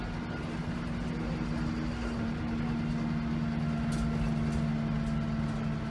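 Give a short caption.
Diesel engine of a VDL SB200 Wright Commander single-deck bus pulling along, heard from inside the saloon.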